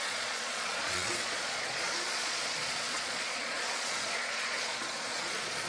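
Duck pieces sizzling and frying in hot oil with lemongrass and chilli in a stainless steel pot, stirred with chopsticks: a steady hiss.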